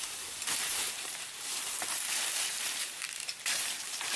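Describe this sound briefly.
A machete chopping through tall grass stalks: about six sharp cuts at uneven intervals, with the leaves rustling in between.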